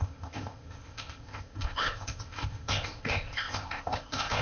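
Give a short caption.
Irregular knocks, taps and clicks of a motorized roller shade's headrail and its mounting brackets being handled and pushed into place against the top of a window frame.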